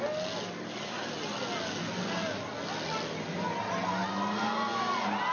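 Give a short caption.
Demolition derby compact cars' engines running and revving in rising and falling sweeps, mixed with crowd chatter, with a few sharp knocks of cars hitting each other.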